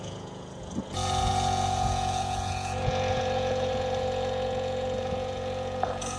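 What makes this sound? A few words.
excavator engine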